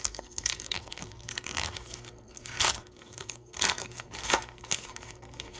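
Foil wrapper of a trading-card pack crinkling and tearing as it is ripped open by hand, in an irregular run of crackling rustles that are loudest in the middle.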